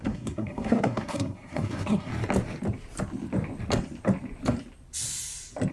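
Manual knapsack sprayer being pumped up and tested with air: a run of quick plastic clicks and knocks from the hand pump and lever, then a short hiss of air from the lance nozzle about five seconds in.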